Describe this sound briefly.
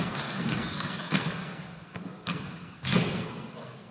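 A basketball bouncing on a wooden sports-hall floor and striking the hoop: a series of sharp thuds at irregular intervals, each echoing in the large hall.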